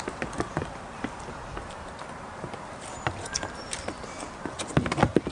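Goat hooves tapping on wooden boards as several goats walk and trot about, a run of irregular knocks that bunch up and grow louder near the end.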